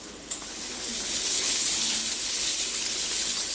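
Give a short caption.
Beef stock and red wine poured from a glass measuring cup into an enamelled Dutch oven of cooked onions, carrots and celery.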